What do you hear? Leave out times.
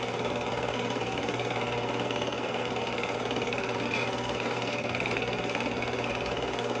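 Film projector running: a steady mechanical whirr and clatter from its motor and film-advance mechanism.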